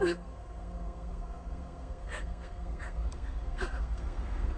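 A frightened woman gasping and sobbing, three short catching breaths, over a low rumble that slowly swells.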